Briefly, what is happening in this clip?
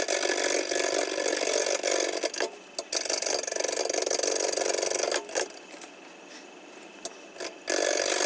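A 5/8-inch bowl gouge roughing a large, out-of-balance green black walnut blank on a slow-turning wood lathe: an interrupted cut as the gouge knocks off the corners of the blank.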